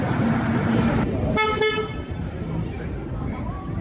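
A vehicle horn giving two short toots about one and a half seconds in, over the hum of street traffic.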